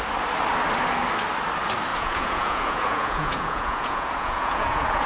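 Steady street traffic noise beside a tram standing at a platform, with a low rumble underneath. A few sharp clicks of footsteps on the pavement sound through it.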